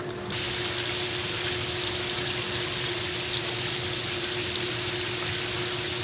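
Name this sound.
deep fryer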